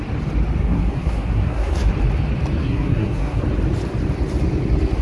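Steady low rumble of outdoor background noise, with a few faint clicks.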